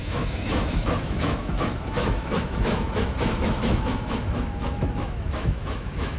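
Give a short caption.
Steam locomotive pulling out of the station.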